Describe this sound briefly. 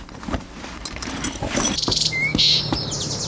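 Handling and rustling of a bag at an open car trunk.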